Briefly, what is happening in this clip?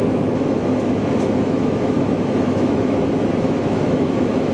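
Jet airliner cabin noise at cruise speed: a steady rush of engine and airflow noise with a low, even hum underneath.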